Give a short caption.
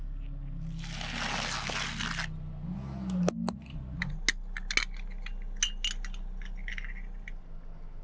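Several hissing, spraying bursts as balloons on soda bottles and tubs of paint burst under a car tyre.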